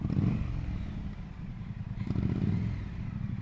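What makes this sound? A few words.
motorcycle engine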